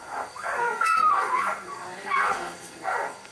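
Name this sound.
puppy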